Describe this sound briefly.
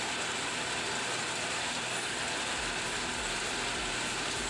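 Farm tractor's engine running steadily as the tractor drives along a road, heard from the driver's seat as a loud, even mechanical noise.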